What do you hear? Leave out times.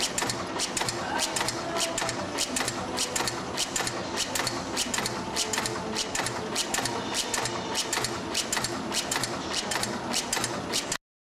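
Automatic laminating machine running.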